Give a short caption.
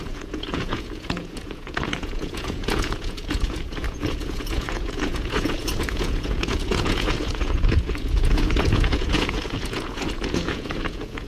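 Mountain bike rolling fast down a loose rocky trail: tyres crunching over stones while the bike rattles in constant sharp clicks and knocks, over a low rumble.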